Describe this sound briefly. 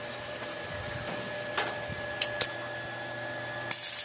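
Electric arc welding on a steel motorcycle swing arm.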